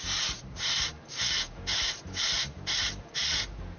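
Airbrush hissing in short bursts, about two a second, as the trigger is pulsed to spray black lacquer onto a small part.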